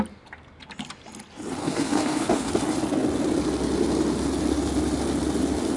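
A few short clicks and knocks. Then, about one and a half seconds in, a garden hose spray nozzle starts jetting water into a plastic bucket of soapy water, a loud steady rush with a hollow low churn as the suds build up.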